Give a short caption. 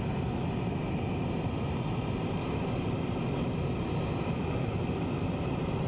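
B-1B Lancer's four General Electric F101 afterburning turbofans running up for takeoff.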